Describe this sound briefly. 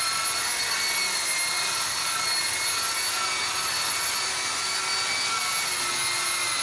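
Electric rotary car polisher running steadily with a high whine as its buffing pad works a painted bumper.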